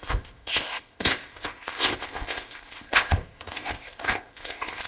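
Hands opening and handling a box of trading cards and its packs: a string of knocks, taps and rustles from cardboard and wrappers, with a few sharper thumps about a second apart.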